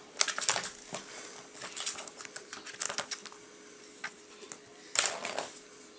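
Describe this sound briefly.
Plastic ball-track cat toy clattering as a cat bats the ball around inside its circular track: irregular bursts of sharp plastic clicks and rattles.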